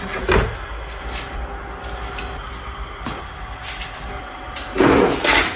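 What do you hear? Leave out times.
Handling clatter of tools and small parts during repair work.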